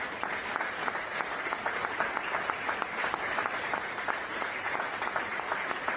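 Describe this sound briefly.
Audience applauding steadily, many hands clapping together without a break.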